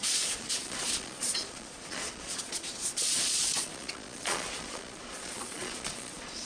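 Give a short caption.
Paper and card rustling and scraping as a print is slid out of a black card envelope.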